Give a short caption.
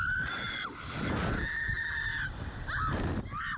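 Two girls screaming on a slingshot thrill ride: a run of about five long, high screams, several ending in a downward slide of pitch, over wind buffeting the microphone.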